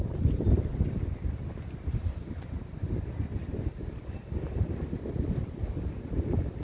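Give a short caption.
Wind buffeting the microphone in uneven gusts.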